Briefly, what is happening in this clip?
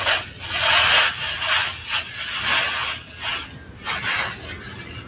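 Paint being sprayed in a series of short hissing bursts, one for each pass.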